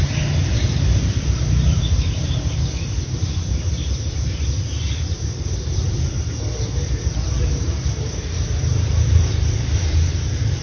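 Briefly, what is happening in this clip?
Outdoor dawn-chorus ambience: birds chirping.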